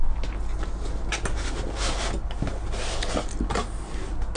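Hands handling and opening a cardboard product box: scattered rustling, scraping and light clicks, with a sharper knock near the end.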